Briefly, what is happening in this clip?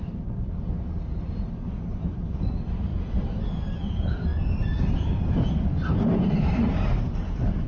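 Tram running along street track, heard from inside the car: a steady low rumble of wheels and motors growing louder as it gathers speed.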